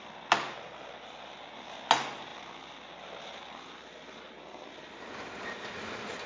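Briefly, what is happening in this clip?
Three sharp clicks.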